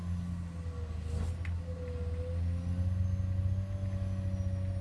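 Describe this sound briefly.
Diesel engine of a Caterpillar dump truck running under load, heard from inside the cab.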